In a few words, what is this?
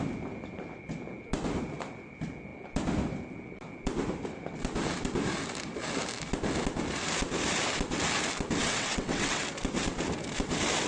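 fireworks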